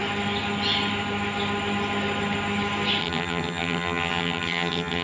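A steady mechanical hum with a few short, high, falling chirps over it.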